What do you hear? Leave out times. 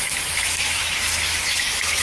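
Water running from a garden hose into a shallow dog paddling pool.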